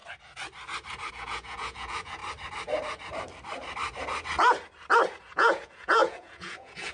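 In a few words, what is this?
dog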